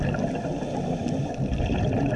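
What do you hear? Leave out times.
Scuba breathing heard underwater.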